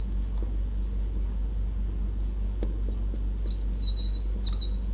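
Whiteboard marker squeaking as words are written: one short high squeak at the start and a cluster of squeaks about four seconds in, over a steady low hum.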